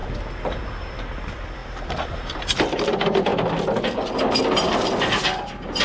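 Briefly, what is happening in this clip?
Heavy truck diesel engine running steadily.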